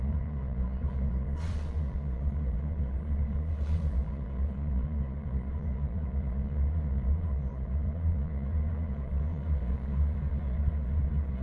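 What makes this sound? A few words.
diesel locomotive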